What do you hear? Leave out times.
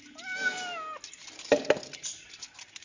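Kitten meowing.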